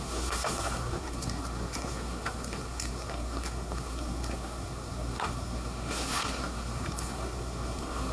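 Small dog chewing a crunchy snack: faint, scattered crunching, with two sharper crunches about five and six seconds in.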